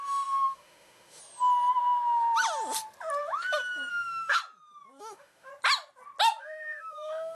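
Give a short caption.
Pekingese dog howling and whining in long wavering cries, broken by several sharp yips. It is crying in answer to the sound of a puppy whistle.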